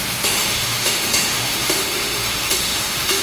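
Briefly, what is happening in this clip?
Boiled rice sizzling steadily as it goes into hot oil in a nonstick kadai.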